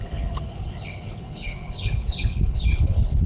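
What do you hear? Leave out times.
Birds chirping.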